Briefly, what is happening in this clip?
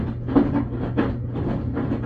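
Maytag washing machine running: a steady low motor hum under irregular knocking and clattering from the drum.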